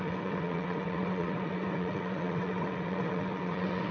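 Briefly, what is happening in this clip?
Metal lathe running steadily with a constant hum while a sharp tool turns and peels a carrot held between chuck and tailstock at low speed.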